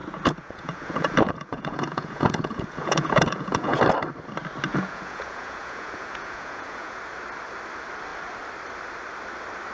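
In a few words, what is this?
camera handling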